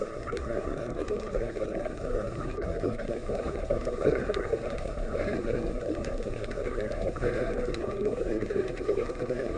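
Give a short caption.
Scuba divers' exhaled bubbles from their regulators, heard underwater as a muffled bubbling rush.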